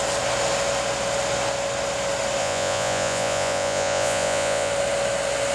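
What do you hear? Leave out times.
Tractor engine running at a steady speed, with a steady whine over an even rushing noise.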